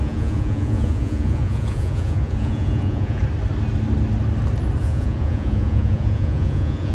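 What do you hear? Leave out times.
A boat engine idling steadily: a low rumble with a constant hum over it.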